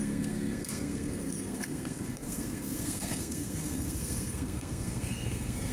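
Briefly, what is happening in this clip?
Steady low rumble of road traffic and running vehicle engines.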